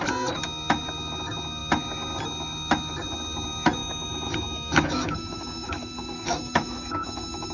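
Homemade 3D food printer running while it prints in ketchup. Its stepper motors whine in several steady tones that shift pitch about halfway through as the head changes direction, with a light click about once a second.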